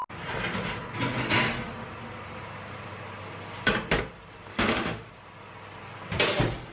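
A steady test-card beep cuts off just after the start. Then, over a low steady hum, a series of knocks and clunks as a hot ceramic baking dish is handled with an oven glove and set down on a gas hob's iron grate.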